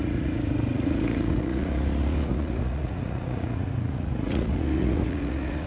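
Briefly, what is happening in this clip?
A few light clicks.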